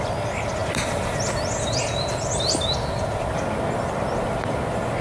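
Small birds chirping faintly in a short run of high chirps over quiet open-air ambience, with one sharp click about a second in and a much fainter click near the end.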